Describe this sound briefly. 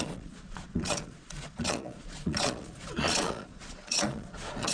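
Hand ratchet wrench clicking in repeated back-and-forth strokes as bolts on the engine mount are loosened.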